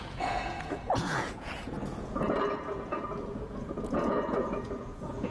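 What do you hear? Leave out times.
A man straining and grunting through heavy reps on a plate-loaded chest press.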